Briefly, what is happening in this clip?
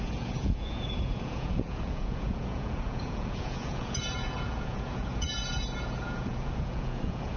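Hong Kong Light Rail vehicles moving slowly through the depot junction with a steady low rumble.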